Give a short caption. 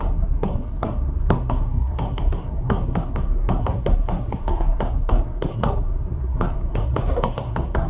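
Chalk writing on a chalkboard: irregular quick taps and short scratches as each stroke hits the board, over a steady low hum.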